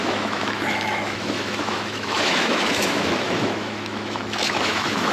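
Water and wind noise on a small fishing boat over a steady low hum, with a louder swell of rushing noise about two seconds in.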